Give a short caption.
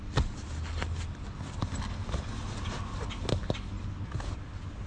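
Faux-leather seat cover being pulled and worked over a truck's rear seat: rustling and rubbing with scattered knocks and clicks.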